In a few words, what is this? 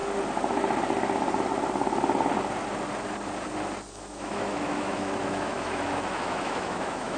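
vehicle engine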